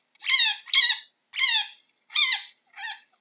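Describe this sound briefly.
Chinchilla calling.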